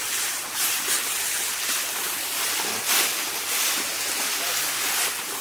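Tall grass rustling in a few soft swishes as someone pushes through it, over a steady faint outdoor hiss.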